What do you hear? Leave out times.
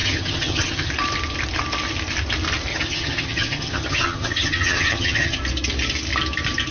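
Tempura frying in hot oil.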